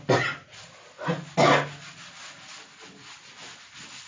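A man coughing twice, about a second and a half apart, the second cough louder.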